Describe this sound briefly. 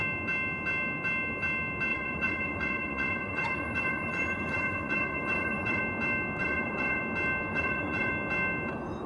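Low rumble of a freight train rolling away.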